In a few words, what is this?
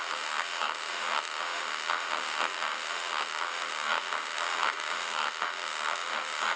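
welding arc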